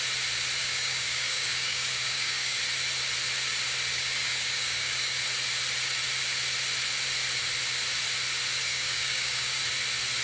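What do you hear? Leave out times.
Cirrus SR22's piston engine and propeller running steadily in flight, a constant unchanging drone, with air rushing past the camera mounted outside the plane.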